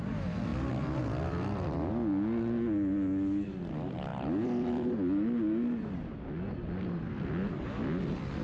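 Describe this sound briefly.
Motocross bike engine heard from the rider's helmet, revving hard and falling off again many times as it is ridden over jumps and through corners, with other dirt bikes racing close by.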